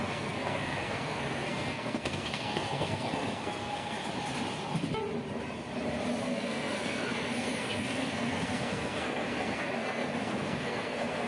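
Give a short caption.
Steady running noise of a passenger train heard from inside a moving coach: rumble and rattle, with the wheels clicking over rail joints.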